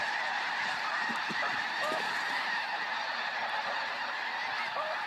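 A huge flock of snow geese in flight, calling constantly: a steady mass of many overlapping calls.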